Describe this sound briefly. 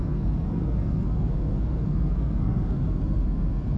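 Steady low rumble of an airliner heard from inside the cabin: engines and airflow running evenly without change.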